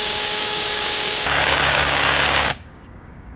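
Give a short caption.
Cordless Parkside Performance PKHAP 20 A1 hammer drill, 3-joule SDS-Plus, hammer-drilling into a stone block with a 25 mm bit at its highest setting.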